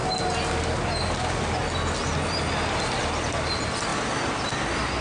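Outdoor ambience with a steady low rumble of heavy diesel machinery, small birds chirping, and one sharp knock about four and a half seconds in.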